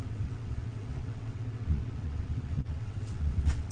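Steady low background rumble, with a faint click a little under three seconds in.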